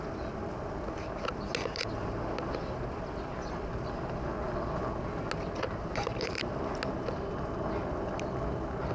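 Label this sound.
bicycle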